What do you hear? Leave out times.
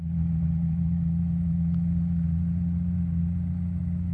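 Supercar engines running steadily.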